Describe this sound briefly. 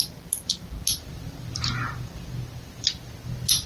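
A fine blade scoring thin cuts into a hard bar of soap, making faint, crisp clicks that come irregularly, a few at a time.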